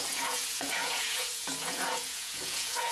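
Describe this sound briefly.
Salt fish and vegetables sizzling in a hot skillet while a spoon stirs them.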